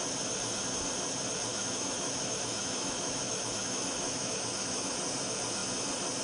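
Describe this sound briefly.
Pink noise played from a test loudspeaker: a steady, even hiss with no highs above about 10 kHz. It is the calibration signal, used to set the playback level to 90 dB SPL at the ear simulator.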